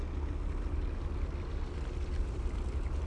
Railway line, Staten Island
footsteps, power line crackle, water